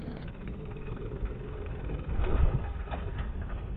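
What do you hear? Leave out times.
Mountain bike rolling over dirt jumps, its freehub ticking rapidly as the rider coasts, with tyre noise on the dirt.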